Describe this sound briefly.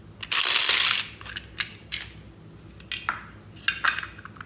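Hands squeezing slime and handling small plastic slime cases: scattered clicks and taps.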